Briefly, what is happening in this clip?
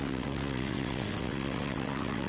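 Light aircraft's engine and propeller running as it taxis.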